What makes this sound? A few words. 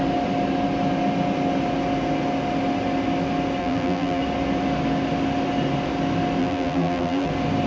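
machine hum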